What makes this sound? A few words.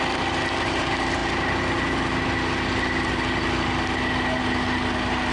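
fire engine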